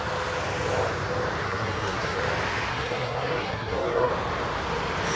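Steady distant engine drone with a faint held hum.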